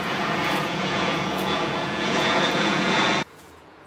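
Airplane passing overhead, a loud steady engine noise that cuts off suddenly near the end.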